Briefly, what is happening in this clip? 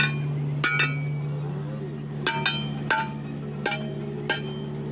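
Hammer blows on a steel wheel rim, about fifteen sharp strikes at an uneven pace, each with a short metallic ring.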